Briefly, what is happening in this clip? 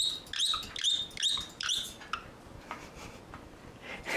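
White-bellied caique calling.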